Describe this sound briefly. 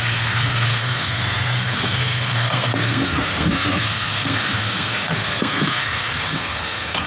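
Small game birds frying in oil in a metal pan, sizzling steadily: the browning stage, after the birds' own water has cooked off. A slotted metal spoon stirs and turns them, clicking and scraping against the pan at irregular moments.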